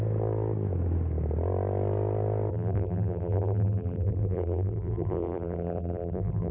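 Off-road motorcycle engine running while riding, its pitch shifting now and then, with rattling and scraping over it.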